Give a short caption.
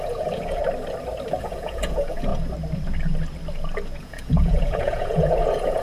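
Underwater sound in a swimming pool, muffled as heard through a submerged camera housing: uneven swells of rushing, gurgling bubbles from scuba divers, with many scattered sharp clicks and knocks.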